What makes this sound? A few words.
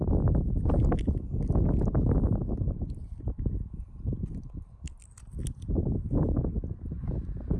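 wind noise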